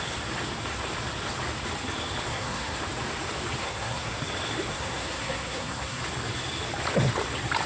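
Steady outdoor background hiss with a faint high chirp that comes about every two seconds, and a few short, sharp sounds about seven seconds in.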